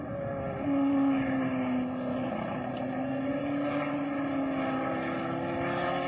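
Single-seater racing car engine running at high revs. The engine note swells about a second in, then holds steady with small rises and falls in pitch.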